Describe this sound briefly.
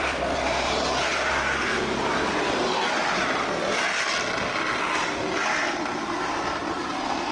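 A vehicle passing by outdoors.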